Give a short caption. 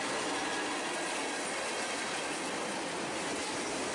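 Freight train cars rolling past at speed: a steady, loud din of steel wheels on rail.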